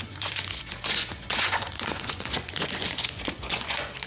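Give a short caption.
Foil wrapper of a Panini Adrenalyn XL trading-card booster pack crinkling as it is handled and opened.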